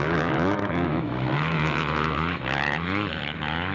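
Motocross bikes racing on a dirt track, their engines revving up and down through the corners, several at once.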